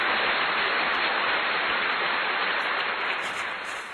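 A loud, steady hiss like static, which cuts off sharply near the end.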